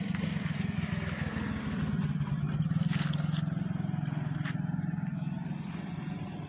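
A motor vehicle's engine running nearby, a steady low drone that grows louder around the middle and eases off toward the end, as if passing by. A few light clicks of the phone being handled.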